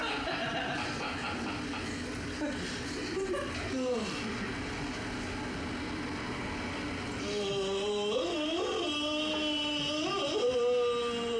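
Exaggerated, voiced yawns: one falls in pitch about three and a half seconds in, and a longer one wavers up and down through the last four seconds.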